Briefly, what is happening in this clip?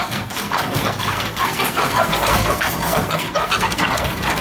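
Caged birds in an aviary room calling and chirping, a dense, irregular mix of short calls.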